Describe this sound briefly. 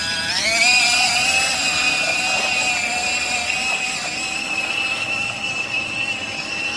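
Radio-controlled inflatable boat's motor running at high revs.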